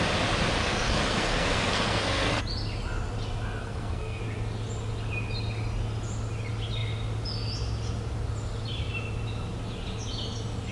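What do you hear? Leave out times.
Waterfall pouring with a steady, loud rush.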